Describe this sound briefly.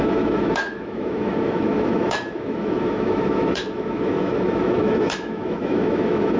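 Blacksmith's hammer striking red-hot steel on an anvil.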